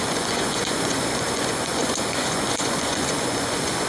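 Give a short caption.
Roborovski dwarf hamsters in their cage making faint, scattered small clicks and ticks over a steady low hiss.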